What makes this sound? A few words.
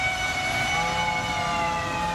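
vehicle horn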